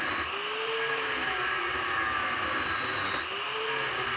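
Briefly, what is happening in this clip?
Angle grinder with a thin cutoff disc cutting steel square tubing: its whine dips in pitch again and again as the disc bites into the steel.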